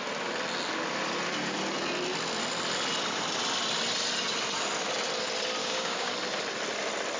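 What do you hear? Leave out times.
A procession of motor scooters riding past, many small engines running together with pitches that rise and fall as the machines go by.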